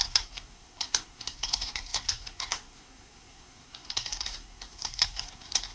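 Computer keyboard typing in quick runs of keystrokes, with a pause of about a second roughly two and a half seconds in before the typing resumes.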